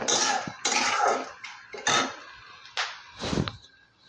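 Steel spatula scraping and stirring around a kadhai as cashews, peanuts, chana dal and urad dal fry in oil, about five uneven scraping strokes.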